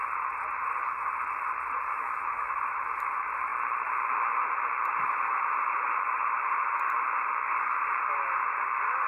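Shortwave receiver hiss from an RTL-SDR dongle tuned to the 20-metre amateur band, heard through the receiver's narrow voice filter, with a very weak station barely audible under the noise.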